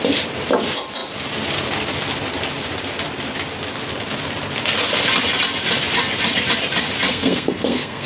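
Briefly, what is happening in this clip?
Food sizzling as it is stir-fried in a hot wok, with a metal ladle scraping and clacking against the pan.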